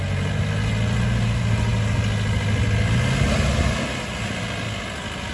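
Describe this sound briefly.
SUV engine labouring at low speed through deep mud.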